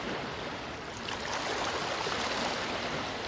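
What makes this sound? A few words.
ocean waves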